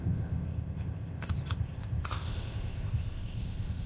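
Handling noise from a phone worn against clothing: a steady low rumble with a few faint clicks.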